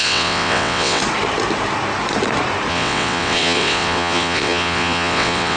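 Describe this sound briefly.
Scattered clicks and light knocks of objects being handled on a wooden table: a plastic feeding bottle, a milk-powder tin and packaging.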